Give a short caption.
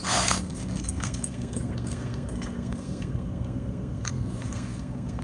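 Small dogs licking and sniffing right at the phone's microphone: soft wet clicks and smacks.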